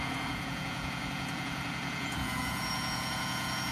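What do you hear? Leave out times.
Cummins diesel engine of a Ram 5500 running at a steady raised idle to drive the hydraulics, while the IMT crane's hydraulic boom lowers.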